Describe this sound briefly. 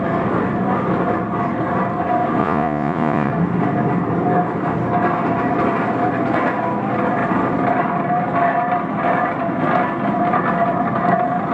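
1917 Minneapolis 40-80 tractor running after its rebuild: a steady mechanical clatter from the engine and its turning flywheel and gearing, with a steady whine held over it.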